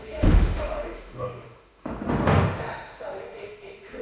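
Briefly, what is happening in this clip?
A heavy hall door being shut.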